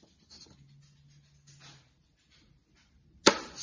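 Small wooden-faced fridge magnet, dusted with powder, handled against a stainless steel refrigerator door: faint rustles and ticks, then a single sharp click about three seconds in as the magnet snaps onto the steel.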